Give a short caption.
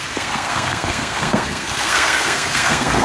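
Strong storm wind buffeting the microphone in gusts.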